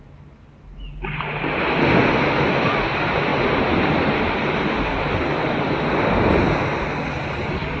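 Ocean surf rushing steadily on a beach. It starts suddenly about a second in, after a quiet start.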